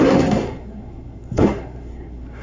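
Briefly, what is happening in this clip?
A kitchen knife and utensils clinking, knocking and scraping against a cutting board and tray while a whole fish is filleted.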